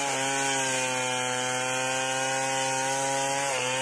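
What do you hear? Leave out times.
Stihl 070 two-stroke chainsaw cutting into a felled mahogany log under load.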